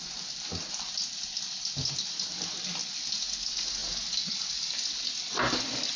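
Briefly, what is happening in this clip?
Breaded yellow jack fillets shallow-frying in a pan of oil: a steady sizzle full of small crackling pops. A few short knocks come through it.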